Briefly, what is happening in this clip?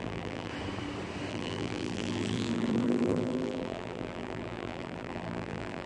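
City street traffic: vehicles passing.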